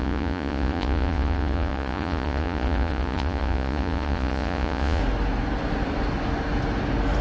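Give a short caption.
A fast ferry's engines and propulsion running as it gets under way, with its wake churning: a steady rumble and hiss.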